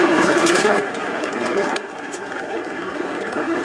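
Treadle-driven air blower of a 1930s Heyden Allball portable forge whirring steadily under the foot pump, getting quieter in steps about one and two seconds in.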